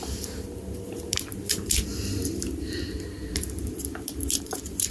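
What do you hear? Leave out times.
Starburst fruit chew's waxed paper wrapper being peeled open by hand.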